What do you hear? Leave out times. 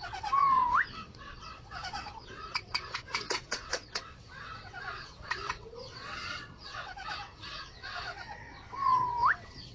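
Indian ringneck parrots calling during courtship.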